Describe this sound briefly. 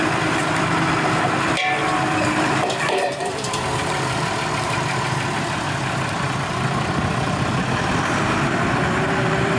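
Farm tractor diesel engines running steadily while pulling reversible ploughs through stubble.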